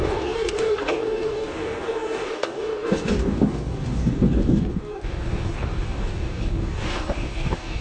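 Mountain bike riding noise heard from the handlebars: tyres rolling on pavement with a steady hum, wind on the microphone and small rattles. About three seconds in, a louder rumble lasting about two seconds as the wheels cross a wooden plank footbridge.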